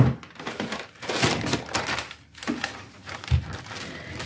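Parchment paper crinkling and rustling as the top sheet is peeled back from biscuit dough and laid down again, then pressed under a wooden rolling pin. The rustles come in irregular bursts.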